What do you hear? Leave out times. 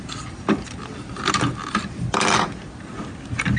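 A plastic LEGO machine being handled on a wooden table: several sharp knocks, and repeated short bursts of rubbing and rattling.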